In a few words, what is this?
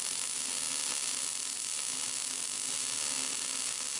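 welder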